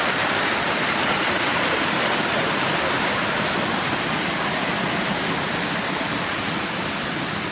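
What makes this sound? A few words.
waterfall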